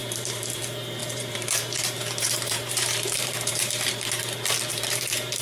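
Small clear plastic parts bag crinkling as it is handled and opened by hand, with a few sharper ticks.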